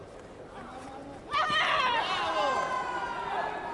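Several voices suddenly shout out about one and a half seconds in and keep calling over one another, above a low background of chatter.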